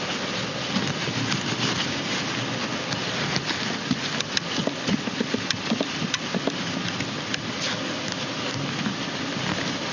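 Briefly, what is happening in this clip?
Close-miked rustling and crinkling of cotton fabric, with irregular small ticks and crackles, as a needle and thread are worked through the scrunchie's gathered cloth in hand stitching.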